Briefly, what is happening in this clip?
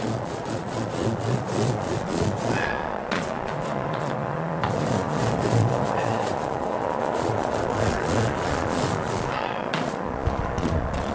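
Paint roller on an extension pole rolling wet paint back and forth over the rough side of OSB deck flooring: a steady, scratchy rubbing with fine crackles, swelling and easing with the strokes.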